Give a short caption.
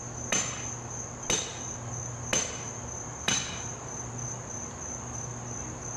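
Axe chopping into a fallen tree limb.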